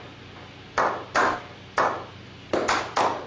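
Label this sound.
smacks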